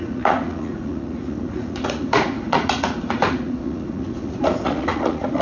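Plastic lid and plastic bowl being handled: several sharp knocks and clatters, one about half a second in, a few in the middle and a cluster near the end, over a steady low hum.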